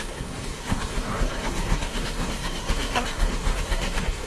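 Hand file scraping along the seam of a diecast metal model car body in quick, even strokes, taking down the casting line. The strokes stop near the end.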